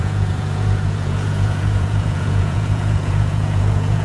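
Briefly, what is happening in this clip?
Skid-steer loader's engine running steadily with a low drone as the machine drives.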